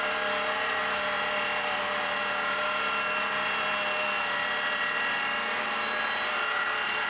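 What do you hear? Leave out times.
Blade 120 SR micro RC helicopter in flight: its small electric main and tail-rotor motors give a steady whine over the rotor buzz, the pitch wavering slightly as it hovers and manoeuvres.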